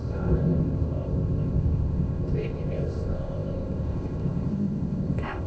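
Van driving at highway speed, heard as a loud, steady low rumble of road and engine noise that cuts off abruptly near the end.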